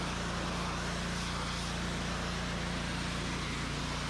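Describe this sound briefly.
Gas pressure washer running steadily: its Honda GX200 single-cylinder engine hums under the hiss of the high-pressure water jet blasting a tractor's tire and steel wheel rim.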